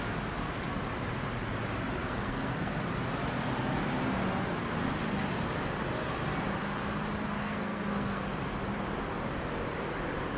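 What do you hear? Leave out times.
Street traffic: the engine hum of passing vehicles over a steady rumble of road noise, swelling and easing as vehicles go by.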